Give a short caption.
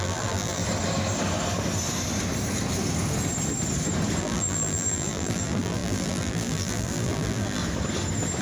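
Freight train passing at close range: a steady loud rumble and clatter of steel wheels on the rail, with brief high wheel squeals.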